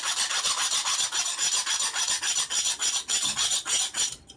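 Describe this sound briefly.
Round file rasping back and forth inside a drilled hole in a metal exhaust end cap, smoothing its rough edge: two runs of quick strokes.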